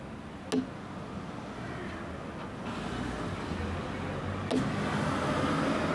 Soundscapes > Urban
Splott - Cone Taps Cars Seagulls - Railway Street
fieldrecording, splott, wales